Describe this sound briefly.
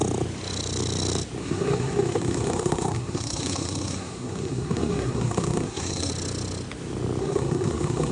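Domestic cat purring close by.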